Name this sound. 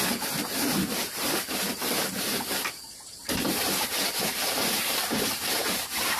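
bamboo rubbing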